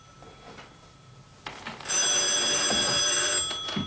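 Telephone bell ringing once for about a second and a half, starting about two seconds in, followed by a couple of soft knocks near the end.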